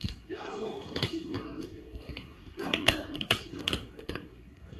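Plastic bottle cap clicking and tapping as a Pomeranian paws and bites at it on a sofa, in quick irregular clicks, with short pitched vocal sounds about a second in and again around three seconds in.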